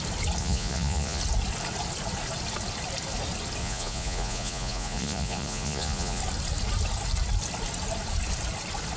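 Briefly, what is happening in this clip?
Steady trickling of running water.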